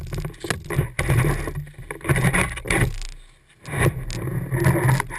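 Ski running over snow, heard through a GoPro fixed to the ski tip: uneven scraping and rumbling bursts as the ski carves and snow sprays over the camera housing, with a short lull about three and a half seconds in.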